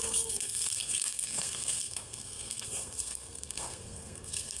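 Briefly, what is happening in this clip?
Black plastic mailer bag and its clear packing tape being crinkled and torn open by hand: soft, irregular crackles and rips.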